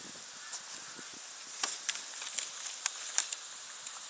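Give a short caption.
Footsteps rustling and crunching through dry fallen leaves: irregular sharp crackles.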